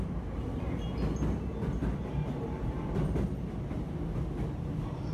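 JR Sōbu Line electric commuter train running past a station platform: a steady loud rumble with wheels clicking over the rail joints.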